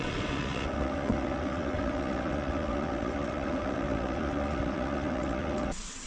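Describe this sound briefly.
Steady hiss and rumble of a hagama clay rice pot cooking over a pocket stove's flame.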